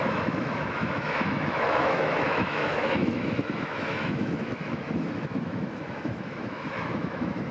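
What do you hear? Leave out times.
Jet engines of an Airbus A320-214, CFM56 turbofans, running at taxi power.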